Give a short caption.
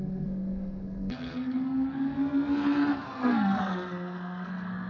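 Toyota Corolla GTi's 4A-GE twin-cam four-cylinder engine heard from inside the cabin while lapping a race track, revving hard with the pitch climbing through each gear and dropping sharply at the upshifts.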